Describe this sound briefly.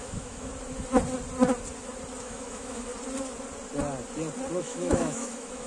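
Honeybees buzzing in a dense, steady hum around an open hive, with single bees wavering in pitch as they fly close past. Frequent short clicks and knocks come from the wooden hive frames being handled and moved.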